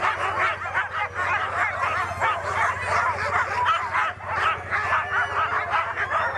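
Many harnessed sled dogs barking, yipping and whining all at once in a dense, continuous chorus: the excited clamour of dogs being hooked up and eager to run.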